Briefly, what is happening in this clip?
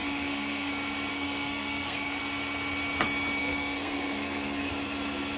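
Creality Ender 3D printer running during a print, a steady hum with several high, even whining tones.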